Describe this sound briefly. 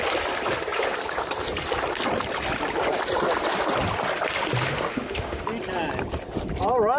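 Water splashing as a hooked cobia thrashes at the surface beside the boat and is scooped up in a landing net, with wind on the microphone.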